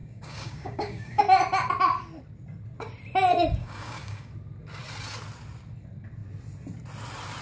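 A person laughing in two loud bursts, about a second and a half and three seconds in, between short whirring bursts from a remote control toy car's electric motor as it drives.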